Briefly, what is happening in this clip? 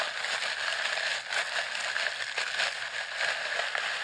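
Bubble wrap and a clear plastic bag crinkling and rustling as they are handled and pulled off a set of metal camera extension tubes, with many small crackles.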